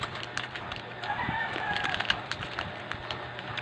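Crinkly plastic snack wrapper crackling as it is handled and opened. A rooster crows once in the background, starting a little over a second in and lasting about a second.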